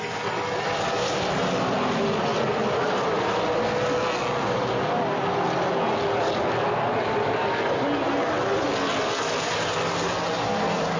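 A pack of Super Late Model stock cars racing by at speed, their V8 engines running hard. Several engine notes overlap and rise and fall as the cars pass.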